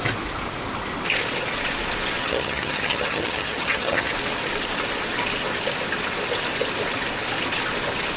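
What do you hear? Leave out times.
Steady, faint water noise with scattered small ticks.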